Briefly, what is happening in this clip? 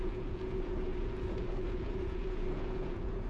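Bicycle riding noise on a paved path: a steady low rumble with a constant hum, under car traffic on the avenue alongside.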